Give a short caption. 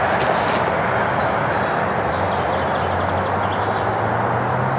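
Small birds chirping in a forest: short, high, falling notes repeated over a steady rushing background.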